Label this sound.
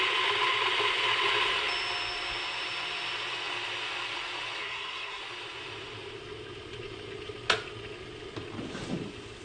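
kettle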